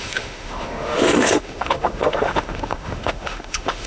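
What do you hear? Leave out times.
Close-up eating sounds of noodles: a steady run of wet chewing clicks and smacks.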